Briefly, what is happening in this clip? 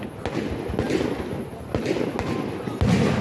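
Aerial fireworks display: a string of sharp bangs and cracks from bursting shells, a dozen or so, irregularly spaced, over a continuous low rumble of more distant explosions.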